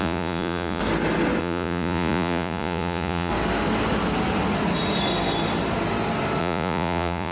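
Motorized backpack sprayer running steadily while pest-control spray is applied, with a brief high whine about five seconds in.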